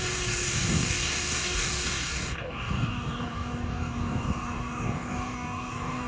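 Electric motors and gearboxes of a Huina RC excavator whining steadily as the boom and bucket move, with a hiss during the first whine. About two and a half seconds in, the first whine stops and a lower-pitched one starts as the arm raises and swings.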